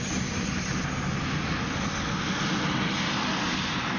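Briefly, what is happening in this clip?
Modified pulling tractor under full power during a pull: dense engine noise with a high whine that climbs slowly.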